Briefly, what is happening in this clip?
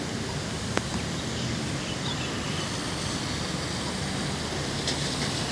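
Road traffic on wet asphalt.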